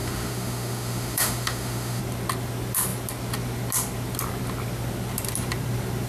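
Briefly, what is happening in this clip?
Irregular sharp metallic clicks of a thin steel lock pick working the pins and warding inside an EVVA ALS euro cylinder under a tension wrench, during single-pin picking.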